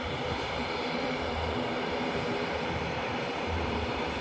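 Twin-engine turboprop airliner running on the runway: a steady engine and propeller drone with high whining tones over it.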